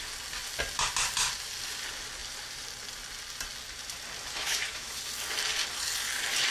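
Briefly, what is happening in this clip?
Pinto beans sizzling in hot butter in a cast-iron skillet while a wire masher squashes them, its head knocking against the pan now and then.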